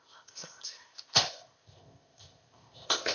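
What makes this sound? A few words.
water tap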